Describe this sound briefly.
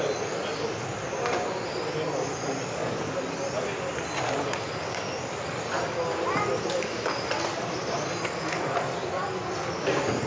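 Several electric RC cars racing in a reverberant sports hall, their motors whining up and down in pitch as they accelerate and brake, with a few sharp knocks from cars hitting each other or the track markers.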